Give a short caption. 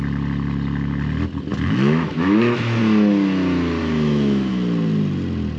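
BMW G87 M2's S58 twin-turbo straight-six, heard through an Eisenmann twin-flow cat-back exhaust.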